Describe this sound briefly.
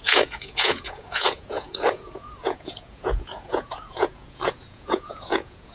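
Close-up crunching and chewing of crisp raw vegetables eaten with a spicy noodle salad.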